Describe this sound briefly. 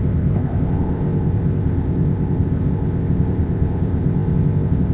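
Boeing 787-9 cabin noise on descent, heard from a seat over the wing: a steady roar of engines and airflow with a low hum.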